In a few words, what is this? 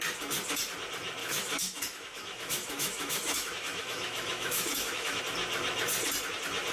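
engine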